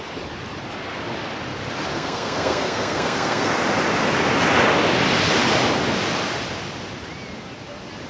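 Surf on a sandy beach: a wave swells, breaks and rushes up the shore, loudest about four and a half to five and a half seconds in, then eases back into the steady wash of the shallows.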